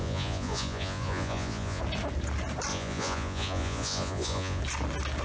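Newborn Samoyed puppies suckling at their mother: faint, irregular wet smacking and clicking from their mouths, over a low steady hum.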